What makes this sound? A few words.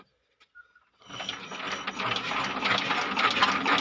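diesel engine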